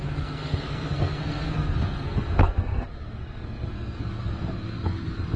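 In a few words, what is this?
snowmobile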